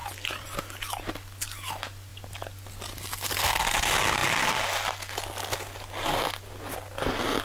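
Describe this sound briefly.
Mouth biting and chewing fluffy, frost-like ice, a string of crisp crunches one after another.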